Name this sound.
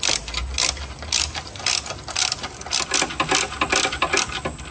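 ratchet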